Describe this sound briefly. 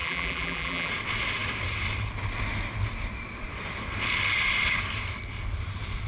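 Strong ridge wind buffeting the camera's microphone: a low, fluttering rumble that swells and dips with the gusts.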